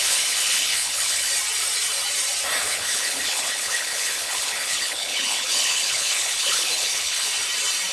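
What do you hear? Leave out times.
Rope-twisting machine running fast, its large flywheel driving the hooks that twist cotton strands into rope: a steady, hissing, rasping mechanical noise.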